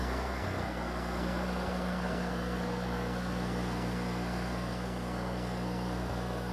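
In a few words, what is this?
welder generator engine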